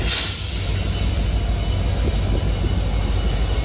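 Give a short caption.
Freight train rolling past at close range: steady low rumble of the cars' wheels on the rails and the Norfolk Southern diesel locomotive coming by, with faint wheel squeal.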